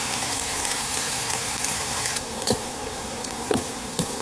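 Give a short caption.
Steady rain falling on forest leaves, with many scattered drips.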